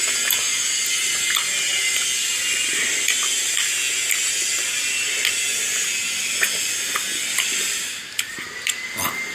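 Close-up chewing of a pizza-shaped gummy candy: scattered sharp, sticky mouth clicks over a steady hiss.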